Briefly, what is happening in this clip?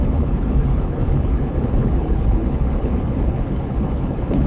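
A car driving on a rough street, its engine and road noise heard from inside the cabin, with a few sharp clicks or rattles.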